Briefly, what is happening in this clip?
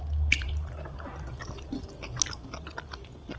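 Close-miked chewing of a mouthful of rice and squid roast, with wet mouth clicks. There is also the squish and scrape of fingers gathering rice and sauce on a paper plate right by the microphone.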